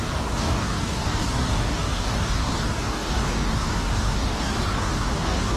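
Waterfall's falling water making a steady, unbroken rushing noise.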